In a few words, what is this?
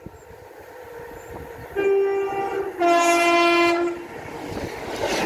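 train horn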